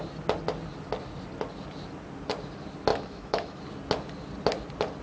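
Chalk tapping and scratching on a chalkboard as words are written: a string of short, sharp, irregular taps, about two a second.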